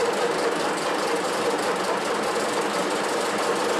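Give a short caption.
Soviet 1K62 screw-cutting lathe running steadily, its gearbox and spindle making a constant mechanical whirr.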